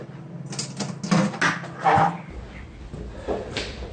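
A few short, sharp clicks and knocks in quick succession, from a snooker player handling the cue ball and cue while settling into a shot.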